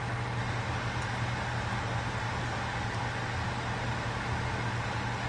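A wooden spoon stirring thick tomato and sausage meat sauce in a pan, over a steady background hum and hiss.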